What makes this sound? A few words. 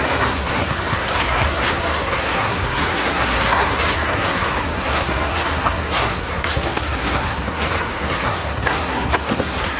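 footsteps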